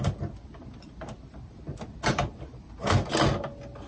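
Plastic clicks and knocks from a Sharp GF-8585 boombox's cassette deck mechanism being worked and pressed back into its chassis: a few single clicks, then a louder cluster of knocks about three seconds in.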